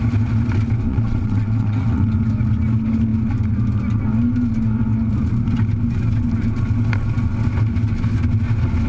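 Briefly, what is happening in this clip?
Rally car engine heard from inside the cabin, running hard at a fairly steady pitch with small rises and dips. Tyre and gravel noise runs under it.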